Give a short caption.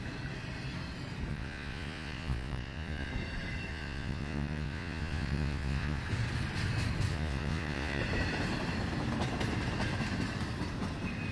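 Double-stack intermodal freight train rolling past: a steady rumble of wheels on the rails, with a thin high wheel squeal that swells and fades over it.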